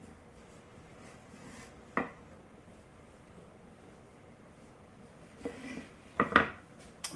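Small knocks and clicks of work on a wooden countertop while gnocchi are shaped on a wooden gnocchi board, with a quiet background, one sharp click about two seconds in and a few more knocks near the end.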